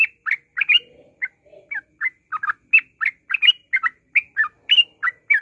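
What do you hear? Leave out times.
A trucukan (yellow-vented bulbul) singing 'ngropel'.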